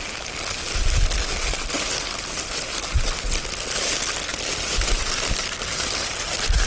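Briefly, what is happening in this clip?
Crinkling and rustling of disposable plastic gloves and banana leaf as hands fold the leaf around sticky rice and banana.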